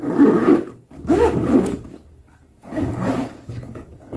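Zipper of a Shimano hard-shell spinning sling bag being pulled closed around the lid, in several separate pulls.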